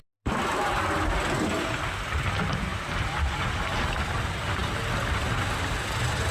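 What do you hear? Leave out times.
Road traffic heard from a moving vehicle.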